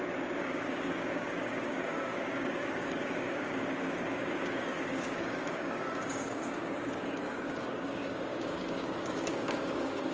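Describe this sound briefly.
Steady mechanical whirring hum, like a fan or air conditioner.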